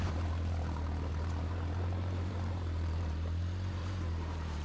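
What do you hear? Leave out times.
Small motorcycle engine running as the bike rides through a shallow, rocky stream.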